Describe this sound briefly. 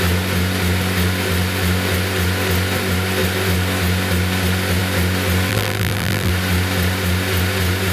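Honda-based Viking aircraft engine running steadily on its first ground run, with an even, unchanging engine note.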